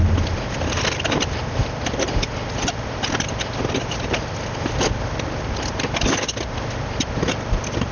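Metal putty knife scraping old toilet wax ring residue off the drain flange: irregular scrapes and small clicks of the blade against the flange. The sound cuts off suddenly near the end.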